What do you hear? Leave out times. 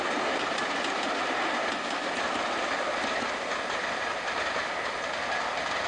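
A steam train hauled by GNR N2 class 0-6-2 tank locomotive No. 69523 passes.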